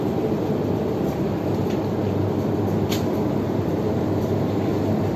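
Steady low background hum of a supermarket aisle lined with open refrigerated display cabinets, with one short click about three seconds in.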